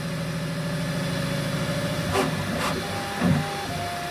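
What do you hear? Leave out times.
Bambu Lab X1 Carbon 3D printer printing fast.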